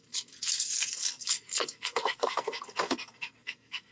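Irregular scratching and rustling, a quick run of short scrapes and clicks close to the microphone, from handling around the dog in the lap.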